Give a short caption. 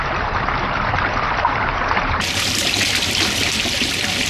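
Garden pond water features running: water trickling and pouring into the pond.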